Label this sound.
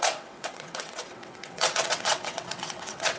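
Rubik's cube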